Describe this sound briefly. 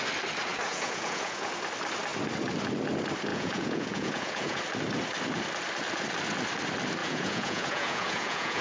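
Machinery running with a fast, even clatter. The sound changes abruptly a few times, as separate clips are joined.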